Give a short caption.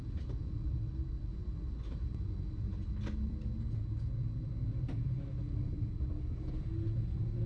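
BLS MUTZ RABe 515 electric multiple unit running, heard as a steady low rumble with a few sharp clicks.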